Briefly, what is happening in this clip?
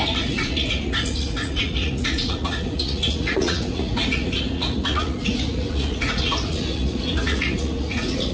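Seasoning shaken from a shaker onto raw pork chops in a foil pan: a light, steady pattering and rattling of grains.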